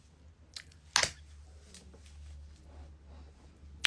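Two sharp clicks, one a little after a second in and another about three seconds later, over a low steady hum.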